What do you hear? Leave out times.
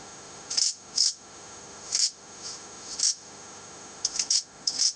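Out-the-front automatic knife repeatedly firing its spring-driven blade out and snapping it back: about a dozen sharp clicks at uneven intervals, several in quick pairs.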